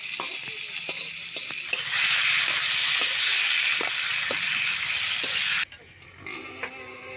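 Tomato wedges sizzling in hot oil in a metal karahi as a metal spatula stirs them, tapping and scraping the pan every half second or so. The sizzle grows much louder about two seconds in, then stops suddenly near six seconds.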